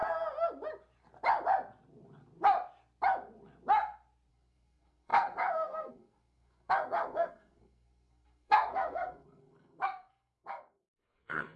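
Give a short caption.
A dog barking repeatedly, mostly in quick runs of two to four barks with short pauses between them.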